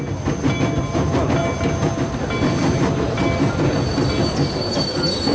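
A recorded train arriving, played from the Lincoln Station village building's sound chip: the train rumbles and its wheels clatter, with a steady high wheel squeal coming in about four seconds in.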